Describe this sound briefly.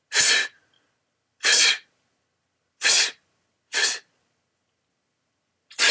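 A man making a series of short, sharp breathy huffs and hisses through the mouth instead of words, about a dozen separated by silent pauses.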